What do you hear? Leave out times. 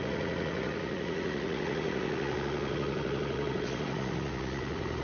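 Freshly overhauled Kubota engine starting on its first run after the rebuild, quickly rising to a steady run.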